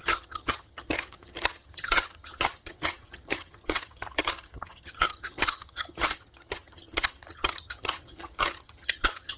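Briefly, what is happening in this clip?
Close-miked crunching and chewing of frozen passion fruit pulp topped with black seeds and buckwheat: a dense, continuous run of crisp crackles and crunches.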